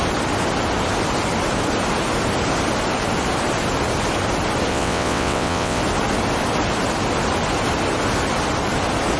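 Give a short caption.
Wide waterfall pouring over a rock ledge: a steady, unbroken rush of falling water.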